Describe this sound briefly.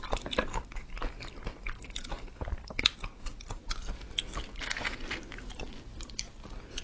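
Close-miked eating sounds from a raw red prawn: wet chewing, sucking and crunchy bites, with a dense run of small clicks and crackles.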